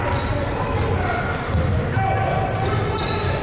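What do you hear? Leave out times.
Basketball game sounds echoing in a large gym: a ball bouncing on the hardwood court, with many short knocks, amid indistinct voices of players and spectators calling out.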